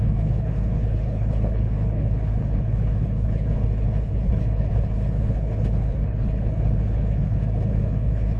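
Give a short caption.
Diesel engine of a Takeuchi TL130 compact track loader idling steadily.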